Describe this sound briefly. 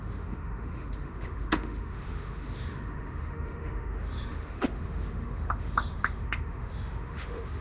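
Scattered knocks and clicks, a few of them sharp, over a steady low rumble.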